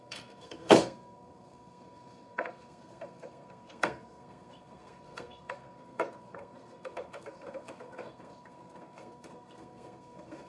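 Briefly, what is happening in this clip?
Screwdriver clicking and knocking against a clear plastic incubator cover as its screws are taken out.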